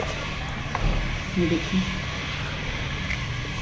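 A wooden spoon stirring vermicelli in steaming hot water in a clay pot, with a couple of faint knocks over a steady hiss.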